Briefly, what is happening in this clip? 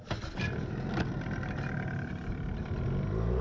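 A 15 hp outboard motor running.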